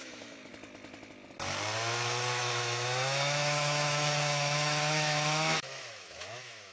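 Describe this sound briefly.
Two-stroke chainsaw running and cutting through tree branches, its engine revved up and down repeatedly.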